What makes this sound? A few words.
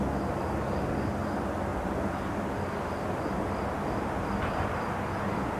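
light aircraft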